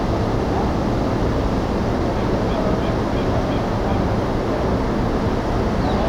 New Paces Ferry Rd NW, Atlanta, GA, USA - In The Middle Of Town
The middle of Vinings, Georgia. The recorder was set down on the sidewalk to capture the general ambiance of the area. The sound of traffic is quite prominent, and cars can be heard driving in close proximity to the recorder. A few sounds can be heard from the nearby shops, including a work team cleaning gutters in the distance. A few people also passed by the recorder on foot. Captured with the Tascam dr-100mkiii.
Georgia, United States of America